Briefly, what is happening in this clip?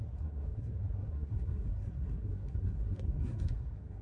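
Inside the cabin of a Peugeot 407 on a highway: a steady low rumble of engine and tyre noise.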